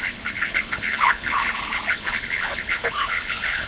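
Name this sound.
duck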